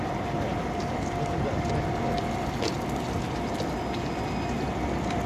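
Distant train running on the tracks: a steady low rumble and hiss with a faint held tone, and a sharp click about halfway through and another near the end.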